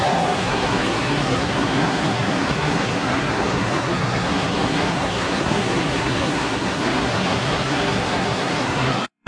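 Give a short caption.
Very loud, steady rush of a large waterfall close by, a dense even wash of falling water.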